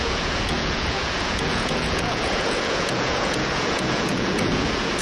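Waves breaking and washing up a sandy beach: a steady rush of noise with a deep rumble underneath.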